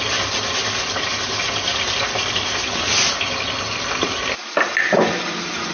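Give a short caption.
Cooking sounds: a steady sizzling hiss from the stove.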